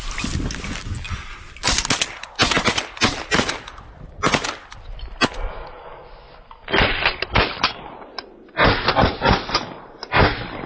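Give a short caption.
Shotguns firing at ducks: a dozen or more sharp blasts, mostly in quick volleys of two to four shots, from several guns.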